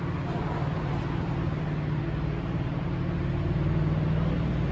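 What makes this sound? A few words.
street traffic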